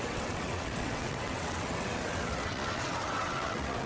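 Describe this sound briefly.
Steady rush of falling and splashing water from water-park features: streams pouring off a play tree and water running down kids' slides into a pool.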